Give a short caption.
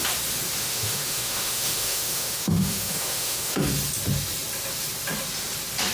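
Food sizzling steadily in a frying pan, a high even hiss.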